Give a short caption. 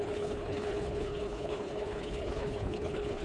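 Bicycle rolling along a path, heard from a camera on the handlebars: a steady rumble of tyres and bike with a constant whine.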